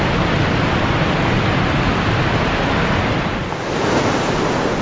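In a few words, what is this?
ocean surf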